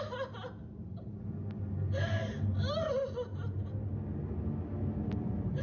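A woman sobbing in anguish, in three bouts of broken, wailing cries, each rising and falling in pitch, with pauses between them.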